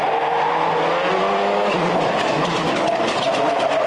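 Ford Focus WRC rally car's turbocharged four-cylinder engine driven hard on tarmac, its note holding high with a couple of small pitch steps as it accelerates through the gears.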